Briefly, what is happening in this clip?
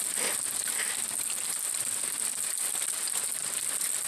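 Steady rain pattering, with a continuous high-pitched rattling buzz running through it.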